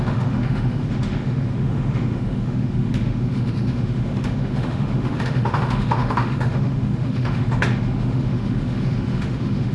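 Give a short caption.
A plastic stylus tip tapping and scratching on a tablet's glass screen while drawing, in short scattered strokes. A steady low hum runs underneath.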